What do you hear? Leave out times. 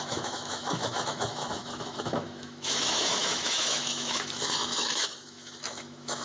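Tissue paper crinkling and rustling as it is pressed and smoothed by hand onto a glued cardboard cereal box.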